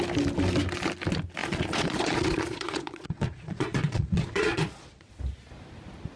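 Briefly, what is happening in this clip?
Plastic bag crinkling and rustling as a hand rummages inside a bag of horse treats, a dense run of irregular crackles.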